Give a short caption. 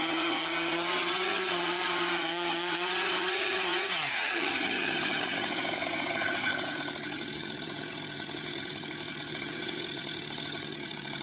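Stihl chainsaw running at high revs with a steady pitch that wavers slightly.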